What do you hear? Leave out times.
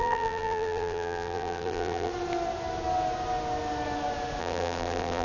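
Outdoor civil-defense warning siren sounding a steady tone for a tornado warning, swelling and fading slightly in loudness.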